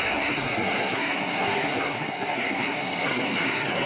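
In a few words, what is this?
freight train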